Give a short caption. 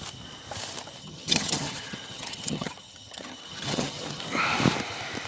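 Scattered rustling and footsteps in dry wheat stubble, with soft knocks of gear being handled.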